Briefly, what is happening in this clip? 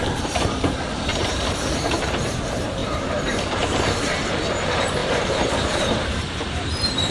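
Shantui DH17C2 crawler bulldozer working, its diesel engine running steadily under loud metallic clanking and recurring high squeals from its steel tracks.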